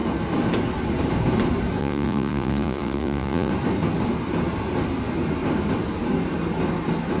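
Steady low rumble of a car heard from inside the cabin as it rolls slowly through a parking lot: engine and tyre noise.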